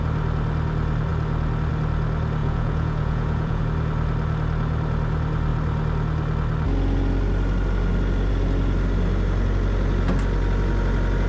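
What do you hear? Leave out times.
Kubota compact tractor's diesel engine idling steadily.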